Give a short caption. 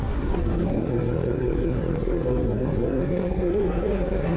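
2016 Yamaha MT-03's 321cc parallel-twin engine through an Arrow Thunder full-system exhaust, under way: the note climbs and drops back several times as it is revved up and shifted.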